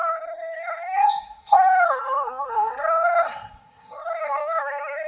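A dog howling: three long, wavering howls in a row. The first rises at its end, the second dips low in pitch and then climbs back up, and the third holds fairly level.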